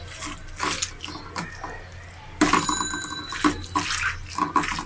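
Boiled cauliflower being squished and mashed by hand in a ceramic bowl: irregular soft, wet squelches, with a short ringing clink about two and a half seconds in.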